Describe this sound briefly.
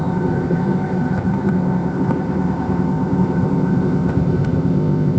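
Boeing 757-200's turbofan engines heard from inside the cabin over the wing: a dense low rumble under steady whining tones.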